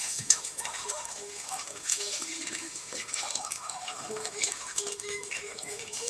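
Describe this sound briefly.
Paneer cubes shallow-frying in oil in a kadhai: a quiet, steady sizzle with many small crackles and pops, cooking slowly at a light fry.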